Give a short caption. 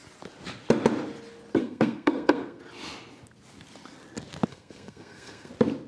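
Hammer taps seating an aluminium track into a snug friction-fit groove in a wooden sled fence: irregular knocks, some with a brief ring.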